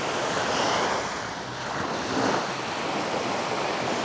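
Small waves washing onto a sandy beach, swelling about a second in and again around two and a half seconds in, with some wind on the microphone.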